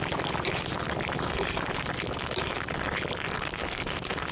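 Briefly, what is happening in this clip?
Fish broth boiling in an aluminium pan over a wood fire: a steady bubbling with a dense patter of small pops.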